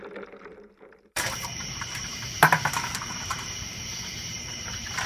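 Ice water sloshing in a plastic bucket as it is handled and lifted, with a few small clicks early on and one sharp knock about two and a half seconds in. A steady high-pitched hiss runs under the second half.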